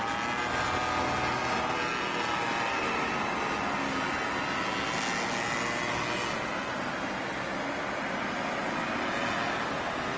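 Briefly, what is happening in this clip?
Engines of several powered paragliders droning overhead, their overlapping pitches sliding slowly up and down as they circle past.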